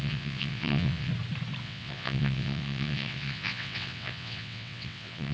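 A steady low rumble with a few faint light clicks, and a short murmured, voice-like sound about half a second in.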